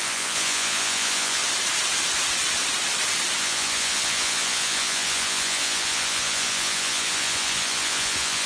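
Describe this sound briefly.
Waterfall cascading down a rock face: a steady, even rush of falling water.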